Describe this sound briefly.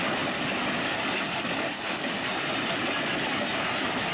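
Log-loaded flatcars of a long freight train rolling past: a steady, loud noise of steel wheels on rail, with short, high wheel squeals now and then.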